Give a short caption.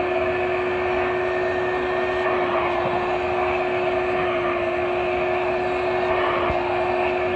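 Shop vac motor running steadily with a constant whine, powering an upholstery extractor as its clear tool is drawn over the wet couch fabric.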